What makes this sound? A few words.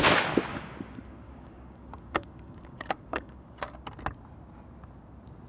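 rifle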